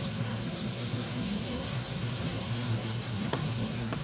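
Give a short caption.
Sauce sizzling and bubbling in a frying pan on the stove, over a steady low hum.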